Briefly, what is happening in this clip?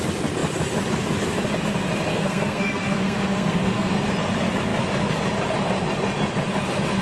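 Freight train cars rolling past at close range: a steady rumble of wheels on rail with clickety-clack, and brief faint wheel squeals a few times.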